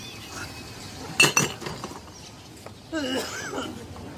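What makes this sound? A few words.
glass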